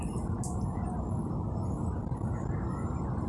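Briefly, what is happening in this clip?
Wet squishing and slapping of marinated chicken pieces being turned by hand in a stainless steel bowl.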